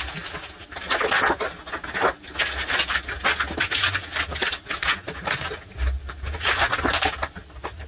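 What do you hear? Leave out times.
Clear plastic binder sleeves rustling and crinkling as pages of photocards are handled and turned in a ring binder.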